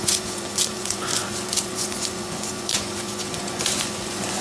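Dried, pounded beef sinew being torn apart by hand into fibres: faint irregular crackling ticks as the strands separate, the sharpest about three seconds in.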